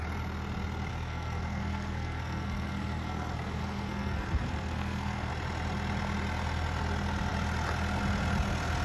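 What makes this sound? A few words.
backhoe loader engine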